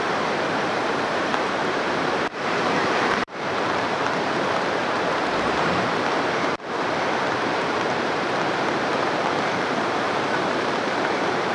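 Steady rush of the flood-swollen Kali Gandaki river, a churning mass of muddy water, broken by three brief dropouts where the sound cuts out and fades back in.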